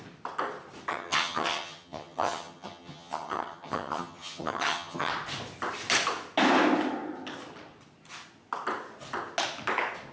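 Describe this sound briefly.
Table tennis rally: the ball clicks in quick succession off the table and the bats. One bat carries SPINLORD Feuerstich OX long-pips rubber on a Sword 309 defensive blade, used for backhand attacks against backspin. The rallies are broken by short pauses.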